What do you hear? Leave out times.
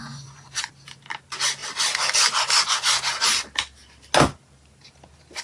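Paper and card rubbing and scraping while glue is run along a card panel from a squeeze bottle's nozzle.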